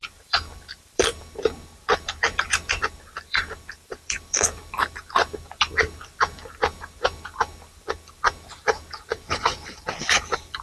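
Close-up eating sounds of a person chewing roast chicken: irregular wet smacks and clicks, several a second. Near the end a paper napkin is handled.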